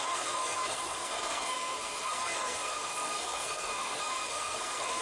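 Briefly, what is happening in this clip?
Cordless drill boring into a plum-wood log, its motor whine stepping up and down several times as the trigger is worked, over a steady hiss.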